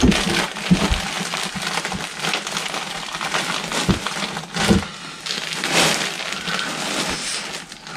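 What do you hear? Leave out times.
Crinkling and rustling of fiberglass insulation being wrapped around a metal dryer vent duct by hand, with scattered soft knocks.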